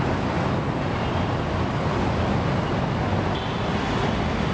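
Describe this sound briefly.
Steady city road traffic: motor vehicles running and passing, a continuous low rumble of engines and tyres.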